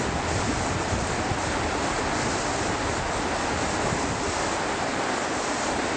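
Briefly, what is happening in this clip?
River whitewater rapids rushing steadily, a continuous wash of churning water.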